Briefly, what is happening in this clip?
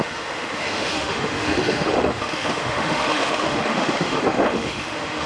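BNSF intermodal freight train of truck trailers on flatcars passing close by at speed: a steady loud rumble and rattle of the cars, with the wheels clattering over the rails.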